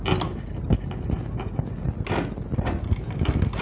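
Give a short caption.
Black Rita domestic sewing machine stitching a waistband seam.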